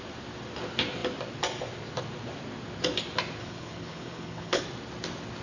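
Hand screwdriver driving screws into a moulded plastic plug housing: scattered, irregular clicks and ticks as the screws are forced into tight plastic holes.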